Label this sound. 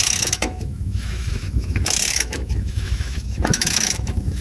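ratchet wrench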